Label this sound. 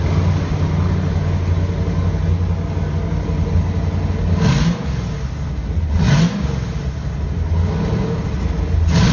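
car engine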